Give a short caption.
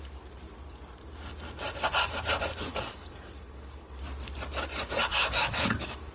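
Large kitchen knife sawing back and forth through a slab of raw bacon on a wooden cutting board. It comes in bursts of quick rasping strokes, with a few sharp knocks of the blade against the board.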